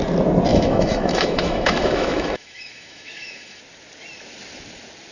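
Skateboard wheels rolling over a hard floor, a steady rumble with a sharp click about one and a half seconds in. It cuts off suddenly before two and a half seconds in, leaving a faint outdoor background with a few short bird chirps.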